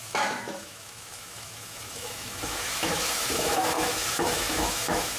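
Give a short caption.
Vegetables sautéing in hot oil in a pan, sizzling as a spatula stirs them with scrapes and knocks against the pan.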